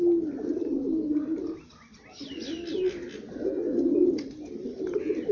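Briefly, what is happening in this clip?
Several old-breed Pakistani domestic pigeons cooing, their low warbling calls overlapping almost without a break.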